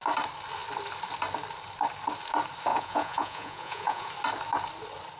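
Chopped banana flower and onions sizzling in oil in a metal pan while a metal spoon stirs them, knocking and scraping against the pan about a dozen times with a ringing clink. The sizzle cuts in suddenly and drops away shortly before the end.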